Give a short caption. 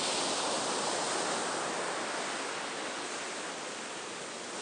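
Ocean surf breaking on the shore.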